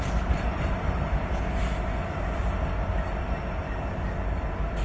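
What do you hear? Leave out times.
Diesel-electric freight locomotives passing close by: a steady heavy rumble of engines and wheels on rail.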